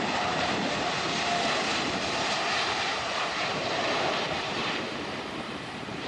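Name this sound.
jet airliner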